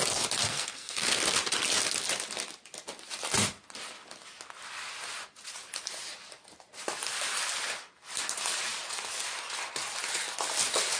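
Clear plastic bags crinkling as they are handled: a bag full of small packets of diamond painting drills being turned over and sorted. The crinkling comes in uneven spurts, with one sharp crackle about three and a half seconds in.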